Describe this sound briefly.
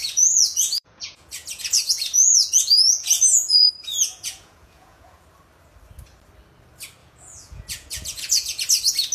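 Sayaca tanager singing.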